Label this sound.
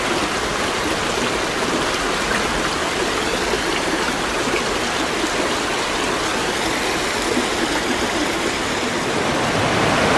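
river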